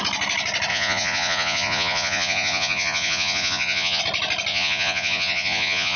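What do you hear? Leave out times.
Single-cylinder Petter-type ('Peter') diesel engine running steadily while driving a tubewell water pump, with water gushing from the outlet pipe into a concrete tank.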